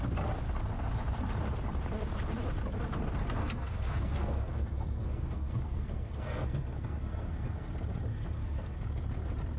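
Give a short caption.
Wind buffeting the microphone on an open boat, a steady low rumble over the noise of choppy river water, with a few faint clicks.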